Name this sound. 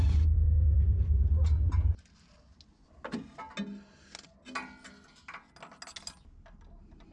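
power tool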